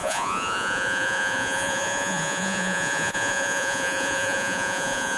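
Electric hand mixer clicked on with its beaters in thick cake batter: the motor spins up quickly to a steady high whine and runs on evenly, beating the plum-cake batter after the flour has gone in.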